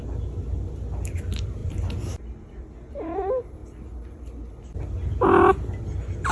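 Cat meowing three times: a short wavering call about two and a half seconds in, a louder call near the middle, and a call that dips and rises in pitch near the end. A low thump falls between the last two calls.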